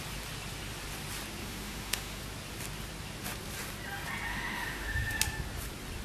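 A rooster crows once, a call of about a second and a half past the middle, over a steady background hiss, with a few sharp clicks.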